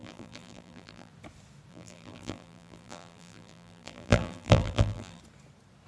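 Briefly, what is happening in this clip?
Scattered light clicks and knocks.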